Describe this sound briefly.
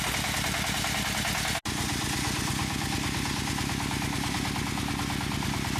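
An engine running steadily at an even speed.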